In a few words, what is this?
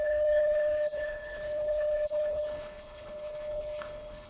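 singing bowl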